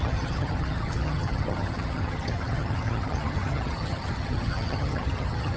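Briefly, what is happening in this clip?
Shallow river water running and rippling over stones, a steady rush, with wind rumbling on the microphone.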